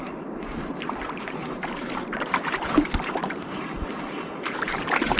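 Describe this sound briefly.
Hooked trout splashing and thrashing at the surface while being played on a spinning rod.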